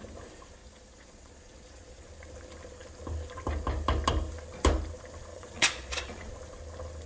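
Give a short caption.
Pot of tomato-based red bean stew simmering on a gas hob: a steady bubbling hiss.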